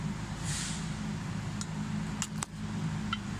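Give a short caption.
Pliers and a flathead screwdriver working on the crimped ears of a cast metal motor mount bracket.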